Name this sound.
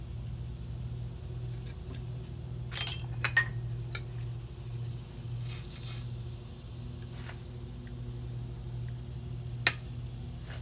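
shop machinery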